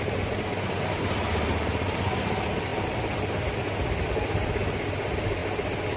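Steady low hum under an even background hiss, with no distinct events.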